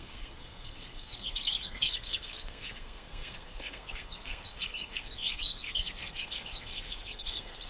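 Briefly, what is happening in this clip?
Morning chorus of several songbirds, many overlapping chirps, trills and whistled phrases going on throughout.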